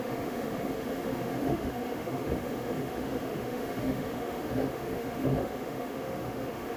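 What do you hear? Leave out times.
Flashforge Adventurer 5M Pro 3D printer running a print: a steady hum of cooling fans and the whine of stepper motors as the print head moves, with short louder moves now and then.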